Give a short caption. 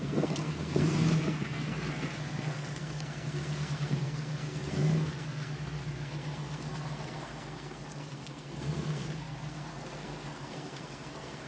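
Chevy 355 cubic-inch small-block V8 of a mud truck, heard from inside the cab, running steadily and revving up several times.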